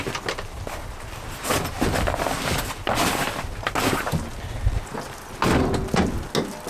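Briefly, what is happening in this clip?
A string of separate knocks and clunks: gear being moved about in the cargo bay of a Volkswagen T5 van and the van's doors being shut.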